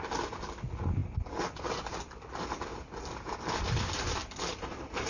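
Clear plastic bag of nails crinkling as it is handled, with scattered crackles throughout. A single sharp, dull thump about a second in.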